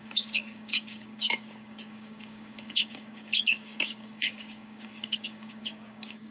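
About a dozen sharp, irregular clicks and taps over a faint steady hum.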